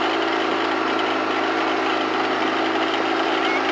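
ATV engine running steadily at an even, unchanging pitch.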